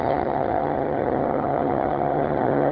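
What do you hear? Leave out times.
Diesel railcar heard from inside the cabin, its engine idling steadily while the train stands at a station.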